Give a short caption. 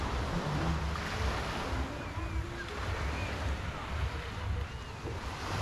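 Small surf breaking and washing up the beach.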